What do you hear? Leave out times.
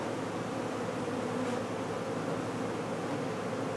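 Honey bees of an exposed hive buzzing in a dense, steady hum as the colony is worked by hand during a removal.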